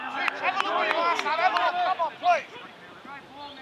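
Men's voices shouting and calling out across a football pitch, words unclear, dying away after about two and a half seconds to a quieter open-air background with faint far-off voices.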